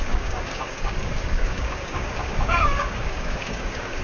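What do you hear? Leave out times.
Steady rain falling on a muddy yard.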